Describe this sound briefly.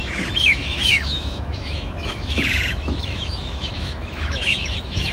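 A flock of birds perched in the treetops, chirping and calling over each other in quick overlapping spells.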